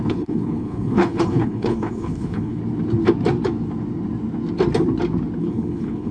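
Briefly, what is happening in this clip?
JCB backhoe loader's diesel engine running steadily under load while the backhoe digs.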